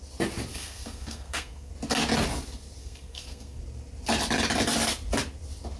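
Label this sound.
cardboard box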